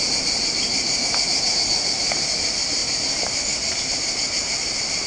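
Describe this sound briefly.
A steady, high-pitched chorus of insects buzzing without a break.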